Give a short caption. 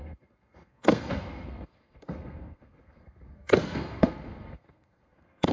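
A 16-shot, 500-gram consumer fireworks cake firing aerial shells.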